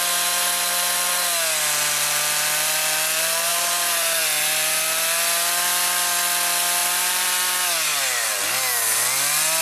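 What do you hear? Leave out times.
Two-stroke chainsaw running at high revs while its bar tip carves into a wooden board.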